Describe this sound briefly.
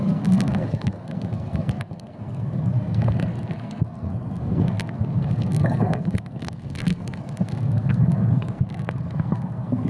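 Underwater scuba sound.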